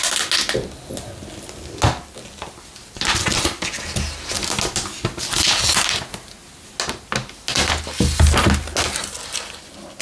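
Clear plastic shrink-wrap on a phone box being torn open at its pull tab and peeled off, crinkling and crackling in irregular bursts with short pauses between.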